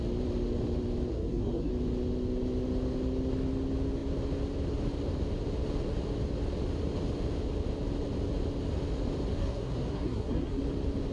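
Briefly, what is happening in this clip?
Honda CBR1000RR's inline-four engine droning steadily at cruising speed, heard from the rider's helmet with low wind rumble on the microphone.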